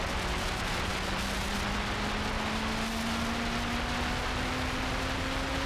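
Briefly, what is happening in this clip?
Lotus race car at speed on a circuit: a heavy, steady rush of wind and road noise.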